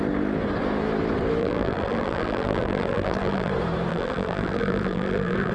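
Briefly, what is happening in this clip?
KTM RC 200's single-cylinder four-stroke engine running while the bike is ridden, holding a fairly steady pitch. There is one sharp click late on.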